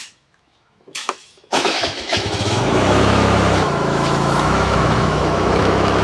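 Motor scooter's small petrol engine running steadily under way, with a steady hiss over it. It comes in abruptly about one and a half seconds in, after two brief short sounds in near quiet.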